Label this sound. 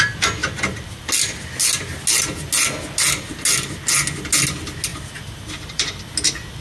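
ratchet wrench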